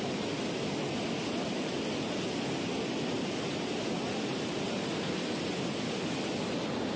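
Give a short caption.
Muddy floodwater rushing in a torrent down a river channel: a loud, steady, unbroken rush of churning water.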